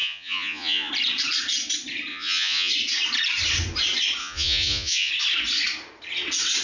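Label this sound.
budgie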